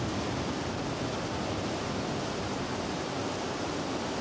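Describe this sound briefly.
Heavy rain mixed with small hail pouring down onto roofs and ground: a steady, dense hiss that does not let up.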